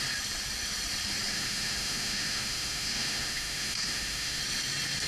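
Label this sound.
ATV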